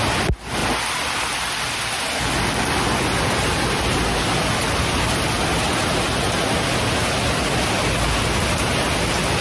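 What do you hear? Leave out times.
Heavy rain pouring steadily onto a wooden deck and leafy trees, an even hiss.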